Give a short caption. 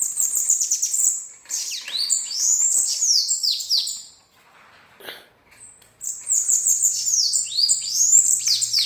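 Caged bananaquit (sibite) singing again and again.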